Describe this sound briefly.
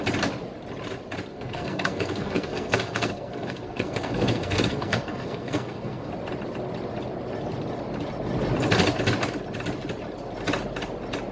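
Scania K320IA bus running at speed, heard from the driver's cab: steady engine and road noise with frequent interior rattles.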